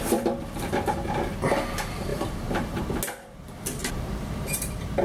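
Metal clicks and scraping of a long Allen wrench turning the screws that hold the Epax X1 printer's UV light cone, over a steady low hum. Everything drops away briefly about three seconds in.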